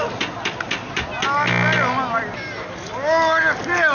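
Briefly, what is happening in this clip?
Players and spectators shouting and calling out over one another, with scattered sharp clicks among the voices.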